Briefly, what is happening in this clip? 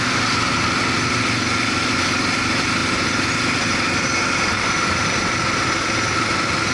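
Suzuki DR650's single-cylinder engine running steadily while the motorcycle cruises down a street, mixed with steady wind rush over the microphone.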